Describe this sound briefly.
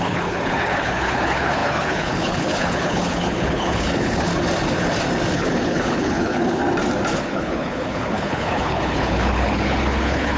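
SEPTA Kawasaki light-rail streetcar running on street track amid road traffic.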